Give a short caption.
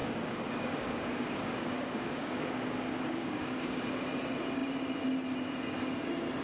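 Munich S-Bahn class 423 electric multiple unit running along the platform: a steady rumble of the cars under an electric motor whine held at a few fixed pitches that drift slightly.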